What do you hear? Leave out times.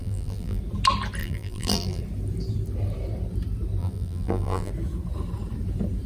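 Water dripping and splashing around a small battery-powered aquarium vacuum pump in a shallow tub.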